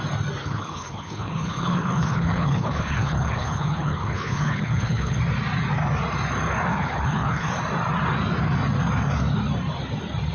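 Steady rumble of road traffic with a hiss over it, swelling about one and a half seconds in and easing off near the end.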